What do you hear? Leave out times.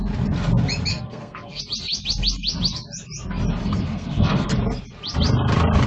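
Gouldian finches calling: short, high chirps scattered through.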